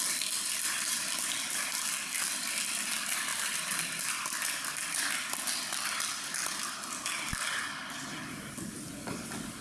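Audience applauding: a steady patter of many hands clapping, with a single sharp knock about seven and a half seconds in.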